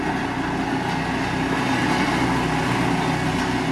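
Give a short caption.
Diesel engines of single-drum road rollers running steadily as they compact a gravel road base.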